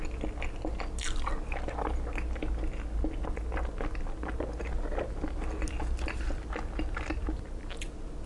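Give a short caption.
Close-miked chewing and biting, with crisp crunches from battered Korean fried food such as a fried seaweed roll (gimmari) and wetter, chewy mouth sounds from saucy rice cakes and noodles.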